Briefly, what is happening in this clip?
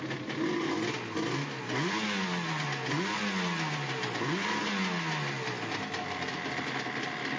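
Freshly rebuilt Yamaha two-stroke twin-cylinder jet ski engine running. Two sets of three quick throttle blips, each rev rising sharply and falling back to idle.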